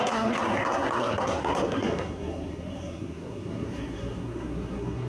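Acoustic guitar strummed in an even rhythm, about three or four strokes a second, with its chords ringing. The playing fades out about one and a half seconds in, leaving a faint low hum.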